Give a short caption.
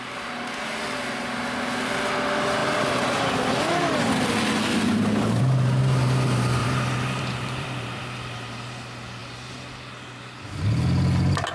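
Off-road SUV engines (Mitsubishi Pajero Sport and Toyota 4Runner) revving up and down as the trucks plough through deep snow, their pitch rising and falling with the throttle.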